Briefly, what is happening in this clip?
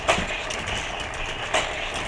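Battery-powered Hot Wheels loop-track booster whirring steadily.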